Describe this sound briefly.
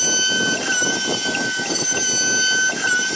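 CNC router's trim-router spindle running a compression bit through a cedar fence picket: a steady high whine over the noise of the cut.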